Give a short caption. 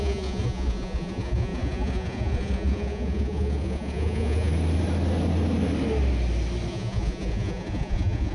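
Transport for Wales Class 197 diesel multiple unit pulling out of the platform.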